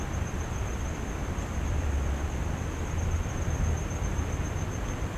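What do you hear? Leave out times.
Wind rumbling and hissing steadily on the microphone, with a constant high, thin whine.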